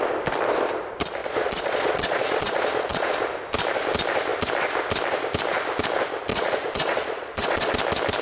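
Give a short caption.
POF-5 9mm pistol, a semi-automatic MP5 clone, firing a long string of shots, each trailing off in an echo.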